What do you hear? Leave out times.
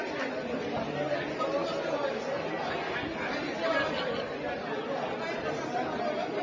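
Chatter of a large crowd: many people talking at once, voices overlapping steadily.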